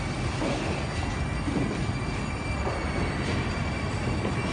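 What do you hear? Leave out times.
Steady low rumble of factory-floor background noise with a few faint steady tones and scattered distant voices.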